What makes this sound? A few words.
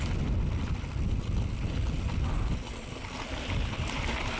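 wind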